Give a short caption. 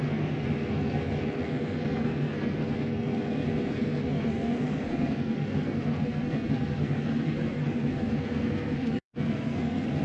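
John Deere combine running steadily while cutting soybeans, heard from inside the cab as an even engine and threshing drone with a steady hum.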